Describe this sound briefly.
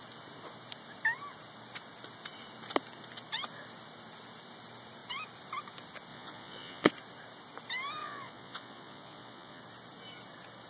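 Kitten giving short, faint mews now and then, some in quick pairs, with a few sharp clicks between them and a steady high-pitched whine underneath.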